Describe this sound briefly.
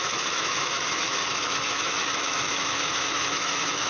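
Small bullet-style personal blender, its cup pressed down onto the motor base, running steadily and chopping hard pieces of horseradish root.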